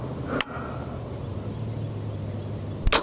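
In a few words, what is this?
rifle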